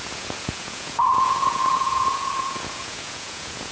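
A single sonar-style ping, one clear tone that starts sharply about a second in and fades away over about two seconds. Under it are faint hiss and a few soft clicks.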